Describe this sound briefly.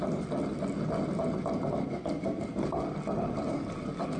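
Wooden pestle pounding in a stone mortar: a steady run of quick knocks as a wet green paste is crushed.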